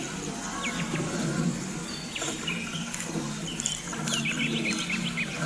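Eurasian tree sparrows giving short, scattered chirps while feeding, with a flurry of cheeps about four seconds in, over a low steady hum.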